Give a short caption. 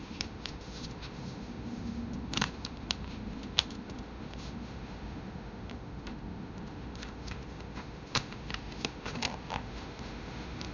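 Origami paper being folded and creased by hand: irregular sharp crackles and clicks as fingers press and smooth the folds.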